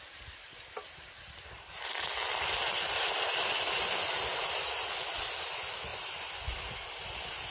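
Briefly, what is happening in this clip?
Food sizzling in a hot pan.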